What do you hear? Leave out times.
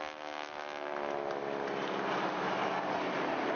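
Boeing Stearman biplane's Pratt & Whitney radial engine running on a fly-past.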